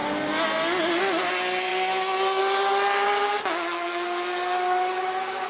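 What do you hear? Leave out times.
Porsche 991.2 RSR race car's 4.0-litre flat-six with open exhaust.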